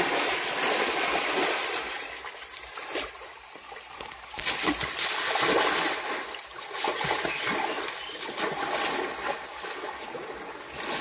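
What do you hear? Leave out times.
Muddy pond water sloshing and splashing as a young Asian elephant wallows and shifts its body in it.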